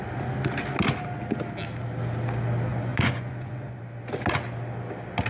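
Basketball thumping as it is bounced and caught on outdoor pavement: several sharp, irregular thumps, over a steady low hum.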